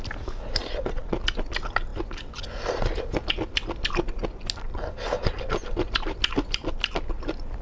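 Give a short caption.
Close-miked chewing and mouth sounds of someone eating from a bowl of spicy soup with chopsticks.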